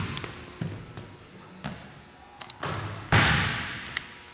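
A basketball bouncing on a hardwood gym floor, each bounce echoing in the large hall. There are a few lighter bounces at first, then two loud impacts in the last second and a half.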